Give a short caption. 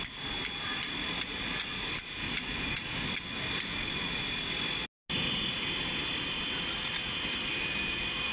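Slide hammer puller striking repeatedly, its heavy steel weight slammed against the stop to draw a plug out of a slewing bearing's outer ring. A few sharp metallic knocks come first.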